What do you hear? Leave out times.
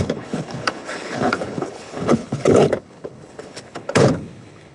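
Rustling with scattered knocks and clicks of people moving about inside a car.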